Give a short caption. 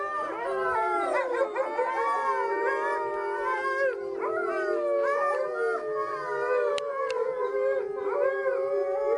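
Several wolves howling together in a chorus: many long howls overlapping, each gliding up and down in pitch, with one lower held note running under them.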